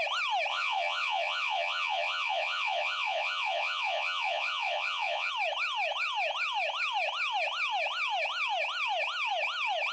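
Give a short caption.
HOMSECUR H700 burglar alarm siren wailing in rapid, continuous up-and-down sweeps: the alarm has been set off by a door contact sensor opening while the system is armed.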